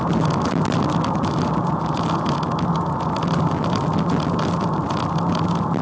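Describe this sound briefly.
Ford Mondeo Mk3 heard from inside the cabin: steady engine and road noise from the car on the move.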